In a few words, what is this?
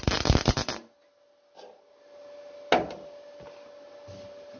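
MIG welder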